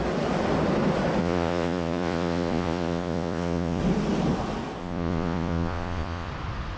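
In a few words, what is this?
wind and waves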